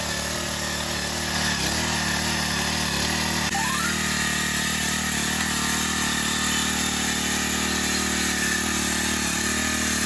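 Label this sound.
cultivator engine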